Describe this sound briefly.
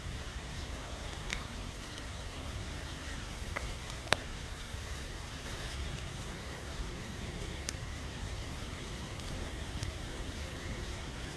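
Steady rain falling, an even hiss with a handful of sharp, louder drop ticks scattered through it.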